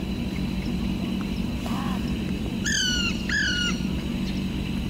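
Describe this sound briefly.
Rose-ringed parakeets calling: three pairs of short, downward-slurred calls.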